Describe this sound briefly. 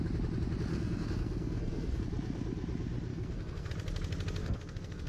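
Tractor engine running as it hauls a loaded trailer over a rough dirt track, with a rapid, even chugging.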